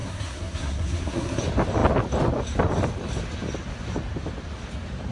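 Freight train cars rolling past with a steady low rumble. A run of clanks and wheel clatter comes from about one and a half to three seconds in.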